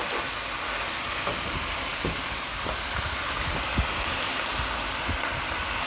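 Quail pieces with onions and peppers sizzling steadily in a frying pan, with a few short knocks of a wooden spoon against the pan as the mix is stirred.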